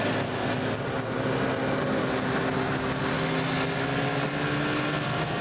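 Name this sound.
snowmobile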